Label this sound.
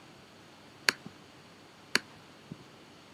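computer clicks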